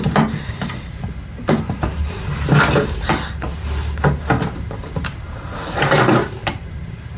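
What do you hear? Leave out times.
Irregular knocks, clatters and rustling of someone hurriedly rummaging among wooden card-catalogue drawers, cupboards and papers, over a low steady hum.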